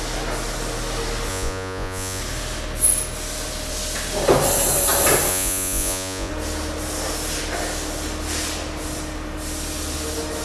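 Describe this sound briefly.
Mori Seiki SV-500/40 CNC vertical machining center running, its spindle and axis drives giving a steady hum with a higher whine that comes and goes.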